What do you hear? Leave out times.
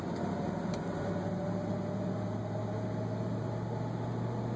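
Car driving, heard from inside the cabin: steady engine and road noise with low engine tones that drift gently in pitch.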